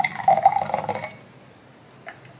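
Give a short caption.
Kitchen prep sounds: dishes and utensils knocking and clinking.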